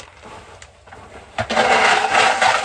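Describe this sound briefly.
LECA expanded clay pebbles poured from a plastic cup into a plastic plant pot, rattling in several separate pours. Scattered clicks of single pebbles come between the pours.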